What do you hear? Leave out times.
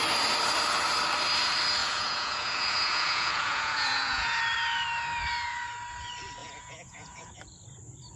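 Arrma Infraction V2 RC car's brushless electric motor and drivetrain whining at full throttle on a high-speed run.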